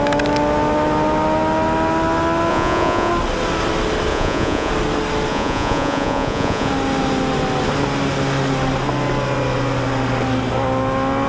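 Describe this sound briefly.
Yamaha YZF-R6 inline-four engine under way on the road, with rushing noise throughout.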